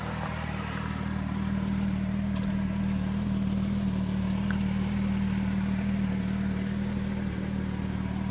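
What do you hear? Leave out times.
2007 Porsche 911 GT3 RS's naturally aspirated 3.6-litre flat-six idling steadily.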